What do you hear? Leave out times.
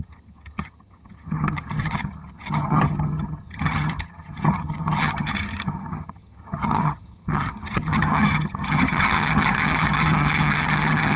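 Skis sliding and scraping over snow, with rumbling wind noise on the action camera's microphone.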